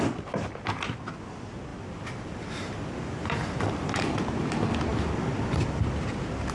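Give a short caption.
Scattered light clicks and taps from the LED inspection lamp and its plug being handled.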